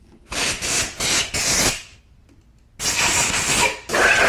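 Compressed-air blow gun hissing in three long blasts with short pauses between, the first broken into quick pulses, blowing out the engine block's bolt holes and then the cylinder head to clear debris loosened by the thread chaser.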